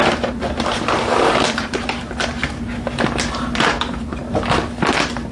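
A packaged coffee bag crinkling and rustling as it is pulled out of a cardboard box and turned over in the hands, with irregular crackles and a few sharper clicks.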